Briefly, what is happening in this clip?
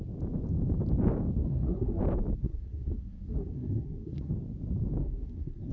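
Wind buffeting the microphone in uneven gusts.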